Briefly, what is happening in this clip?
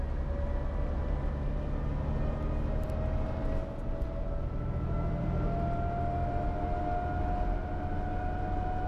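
Diesel drivetrain of a 2013 New Flyer D60LFR articulated bus heard from inside the cabin.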